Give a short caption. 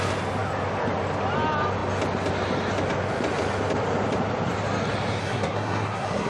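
A horse's hoofbeats on sand arena footing as it canters and jumps a course, over a steady background noise with faint voices.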